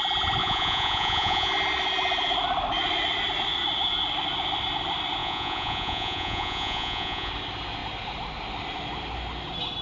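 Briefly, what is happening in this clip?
Ambulance siren sounding loudly.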